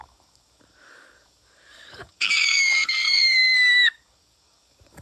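A child's high-pitched shriek, held for about a second and a half and falling slightly in pitch, starting about two and a half seconds in and cutting off sharply.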